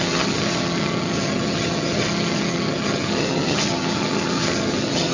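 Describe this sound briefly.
Petrol brush cutter running steadily at working speed as it cuts thick grass, its engine note wavering slightly in pitch as the cutter is swung.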